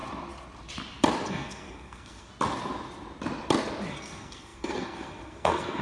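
Tennis rally on an indoor hard court: a tennis ball struck by racquets and bouncing off the court, a string of sharp pops and thuds about once a second, the louder racquet strikes ringing out in the echoing hall.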